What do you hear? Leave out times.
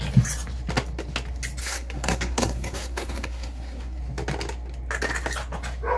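A small brindle dog angrily growling and snapping at a Bug-A-Salt salt gun held at its face, with many irregular sharp clicks and snaps.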